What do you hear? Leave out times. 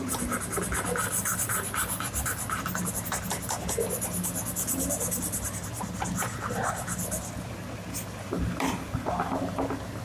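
Pencil shading on sketchbook paper: faint, fast, scratchy strokes in long runs.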